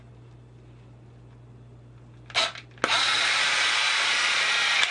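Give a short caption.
Cordless power drill with a countersink bit boring pilot holes into a wooden blocking piece: a few short trigger pulls.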